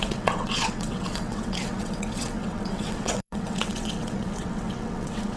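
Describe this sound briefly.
Close-miked biting and chewing of a fried Korean corn dog in crisp batter, filled with mozzarella and cheddar: scattered small crunches and soft, wet chewing.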